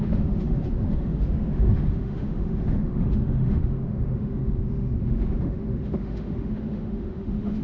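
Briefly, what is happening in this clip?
Steady low rumbling noise of riding a bicycle through city streets: wind on the microphone and road and traffic noise, with a few faint clicks.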